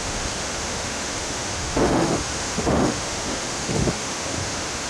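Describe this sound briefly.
Steady rushing of whitewater pouring over a rocky river drop.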